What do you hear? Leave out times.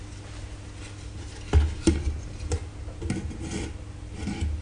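Tools and parts being handled on a soldering workbench, scraping and rubbing.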